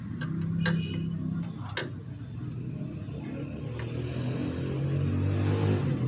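A few light clicks as steel rods are adjusted in a plastic cap fitted to a motorcycle fuel tank's filler mouth, over a low steady hum.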